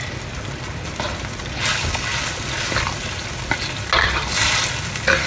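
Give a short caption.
Metal spatula stirring a thick starch-thickened gravy in a wok, scraping the pan with three sharp clanks.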